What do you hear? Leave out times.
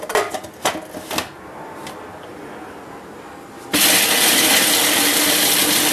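A few knocks and clicks of handling a food processor.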